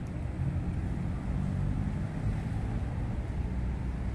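Steady low rumble of street traffic, cars running and passing.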